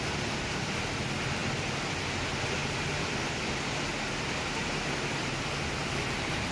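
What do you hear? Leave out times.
Heavy tropical downpour pouring onto a flooded street, a steady, even hiss of rain.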